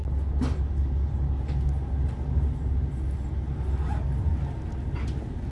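Steady low rumble of a Railjet train running at speed, heard from inside a passenger coach, with a few sharp clicks; it cuts off suddenly near the end.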